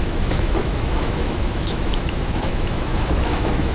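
A few faint computer mouse clicks, spaced about a second apart, over low room hiss.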